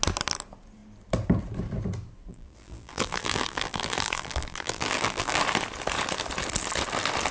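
Crinkling of a Doritos foil chip bag being handled, with some tearing: a sharp crackle at the very start and scattered crinkles, then dense, steady crinkling from about two and a half seconds in.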